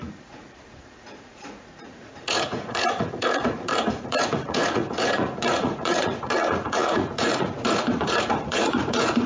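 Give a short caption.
Socket ratchet wrench clicking as it drives a lag screw into a cedar log joint.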